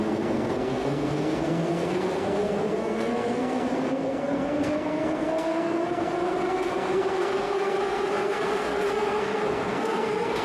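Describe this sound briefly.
81-717.5 metro train accelerating out of the station.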